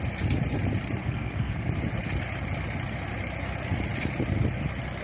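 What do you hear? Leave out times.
Water gushing steadily from a tubewell's delivery pipe into a concrete tank, over the constant running of a Massey Ferguson 240's three-cylinder diesel engine driving the pump through a shaft and belt.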